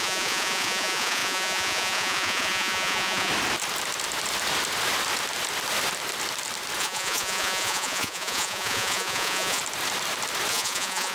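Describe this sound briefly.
Hailstones and rain pelting a window ledge and glass pane, a dense rattle of separate hard impacts.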